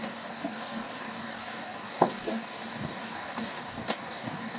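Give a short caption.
An A4Tech membrane keyboard's plastic case knocking and clicking as it is handled, turned over and set down on a desk.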